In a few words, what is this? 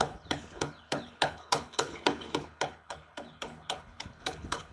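knocking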